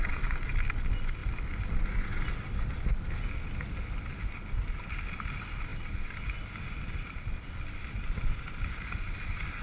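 Wind rushing over the microphone during a fast mountain-bike descent, with a steady low rumble and the bike's tyres rolling and rattling over the dirt trail.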